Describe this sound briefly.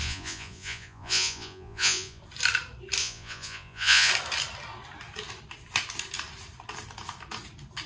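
Scattered clicks and knocks of things being handled.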